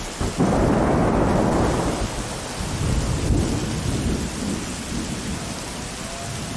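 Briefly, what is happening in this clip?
Steady rain falling through a thunderstorm, with several rolls of thunder that swell and fade.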